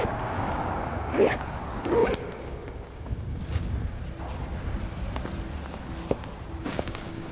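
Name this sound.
footsteps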